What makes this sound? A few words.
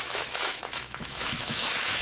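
crinkle toy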